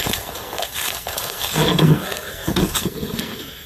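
Footsteps crunching and crackling through dry leaves and twigs on a forest floor, with a brief low voice sound twice, about two and three seconds in.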